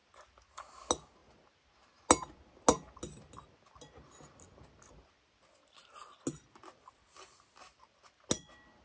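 Close-up chewing of a mouthful of salad, lettuce and olive, with crunching in uneven spells and five sharp clicks spread through.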